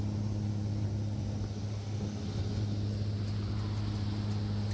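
Fishing boat's engine running at a steady pace, heard on board as an even low drone over a hiss of wind and water.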